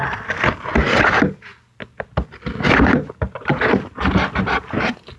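A cardboard shipping box being cut open: irregular bursts of scraping and tearing of tape and cardboard, loudest about half a second in and again about two and a half seconds in, with small knocks as the box is handled.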